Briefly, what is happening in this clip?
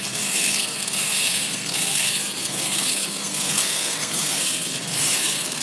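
Multihead weigher on a vertical bean packing machine running: a steady rattling rush of beans through the feeder pans and weigh hoppers.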